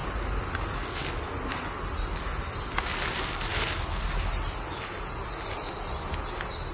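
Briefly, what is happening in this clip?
Steady, high-pitched chirring of insects, with faint soft strokes of a brush through a cat's fur now and then.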